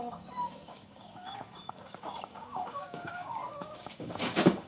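Chickens clucking, a string of short calls, one more drawn out near the start. About four and a half seconds in there is a brief loud rustle.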